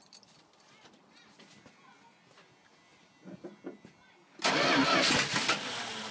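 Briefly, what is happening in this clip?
1977 Dodge M882 pickup's 318 V8 engine starting.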